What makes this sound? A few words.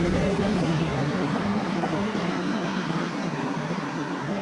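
ocean surf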